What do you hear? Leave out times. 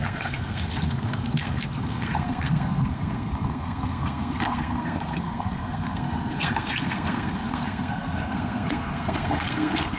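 Hands groping through shallow muddy water and mud, with irregular splashes and wet squelches.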